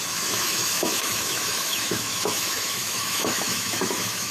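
Food sizzling faintly in a steel wok over a wood-fired clay stove as a ladle stirs it: a steady soft hiss with a few scattered light clicks.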